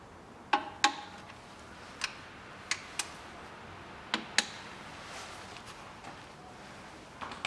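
Sharp metallic clicks and clinks, about nine of them and mostly in pairs, a couple ringing briefly, as hands work metal parts around the engine's timing-belt sprockets and pulleys while fitting the new timing belt.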